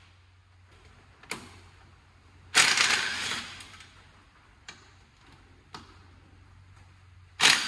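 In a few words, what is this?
impact wrench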